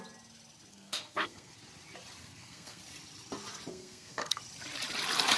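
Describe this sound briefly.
Aluminium cooking pots knocking and clanking as they are handled.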